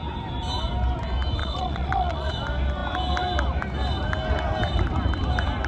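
Overlapping shouts and chatter from a group of football players and coaches moving about together, with scattered sharp clicks and knocks among them. A steady high tone and a low rumble run underneath.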